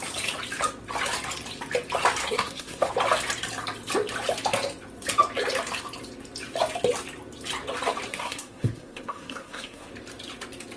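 Water splashing as shaving-soap lather is rinsed off a freshly shaved head, in quick irregular splashes that thin out near the end.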